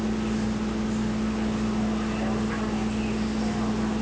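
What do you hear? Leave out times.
Steady low hum with a few held tones.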